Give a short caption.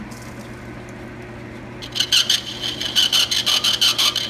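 A sharp click.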